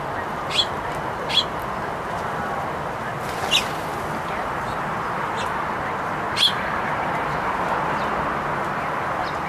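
Four short, sharp songbird chip calls, the last about two-thirds of the way in the loudest, over a steady background hiss of outdoor ambience.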